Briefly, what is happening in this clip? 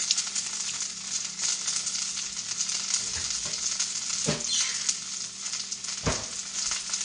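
Food sizzling and frying in a hot pan.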